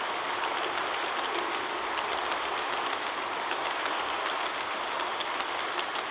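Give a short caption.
G-scale model train cars rolling past close by on their track.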